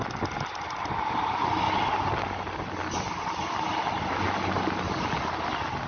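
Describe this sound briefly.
ScotRail diesel multiple unit passing directly underneath.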